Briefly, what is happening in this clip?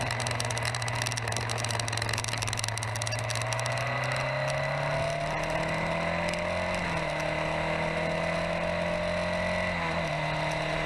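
Open-wheel formula race car's engine heard from a camera mounted on its roll bar, held at high revs.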